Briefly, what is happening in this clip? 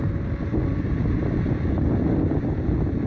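Loud, steady rush of wind on the microphone from riding a Begode T4 electric unicycle at about 50 km/h.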